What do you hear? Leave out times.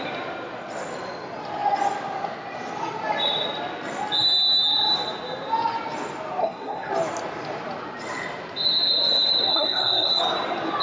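Athletic shoes squeaking on wrestling mats in a large gym hall: several short, high-pitched squeaks at irregular intervals, over faint voices.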